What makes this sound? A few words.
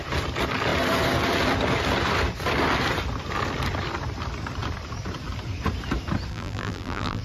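tarp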